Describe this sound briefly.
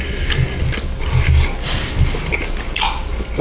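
Metal spoons scraping and clinking against ceramic plates as rice, chicken stroganoff and crunchy shoestring potato sticks are scooped up, with close-up chewing in between. The clicks and scrapes come irregularly throughout.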